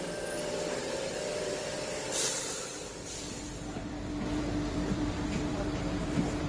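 Sydney Trains Tangara electric train standing at the platform. A short hiss of air comes about two and a half seconds in, then a steady hum over a low rumble starts up about three seconds in and holds.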